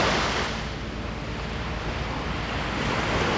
Penghu County, Taiwan - Sound of the waves
Sound of the waves
Zoom H2n MS +XY